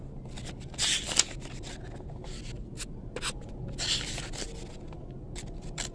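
Small piece of notebook paper handled by hand, rustling and crinkling as it is folded, in several short bursts with light clicks between.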